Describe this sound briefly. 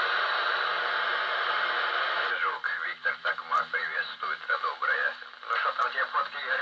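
Loudspeaker of a 2 m FM amateur transceiver.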